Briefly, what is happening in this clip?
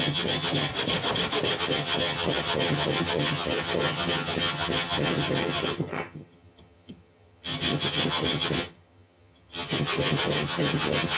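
Folding pruning saw cutting across a thin wooden branch with quick back-and-forth strokes, slicing off a disc.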